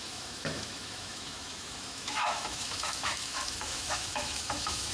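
Onions and curry leaves frying in oil in a non-stick pan, a steady sizzle. From about two seconds in, a utensil knocks and scrapes against the pan in a run of short clicks.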